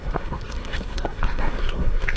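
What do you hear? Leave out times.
Close-miked eating: a soft glazed stuffed bun torn apart by hand and bitten into, with steady chewing and wet mouth sounds. There are many small clicks and several louder bites.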